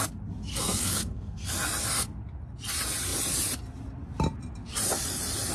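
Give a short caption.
Aerosol spray can with a straw nozzle hissing in about a dozen short bursts, cleaning the inside of a brake drum.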